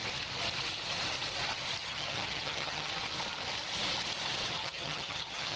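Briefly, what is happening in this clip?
Water from a handmade model waterfall falling in a sheet into a basin: a steady splashing rush of water with no breaks.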